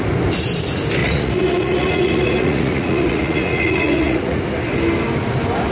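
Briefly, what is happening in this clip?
Vibhuti Superfast Express passenger train pulling into the platform, its wheels and brakes squealing in several high, wavering tones over a steady rumble.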